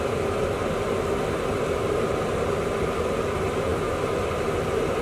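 Curry gravy sizzling steadily in a pan over a high gas flame as it reduces and caramelises.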